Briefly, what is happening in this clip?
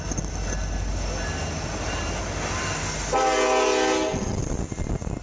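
Union Pacific diesel locomotive's air horn sounding four blasts for a grade crossing, the first two long and the last two shorter, while the crossing bell rings steadily. The locomotive passes close by with a deep engine rumble. The passenger cars follow, rolling past.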